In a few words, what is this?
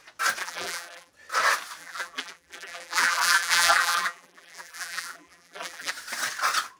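trowel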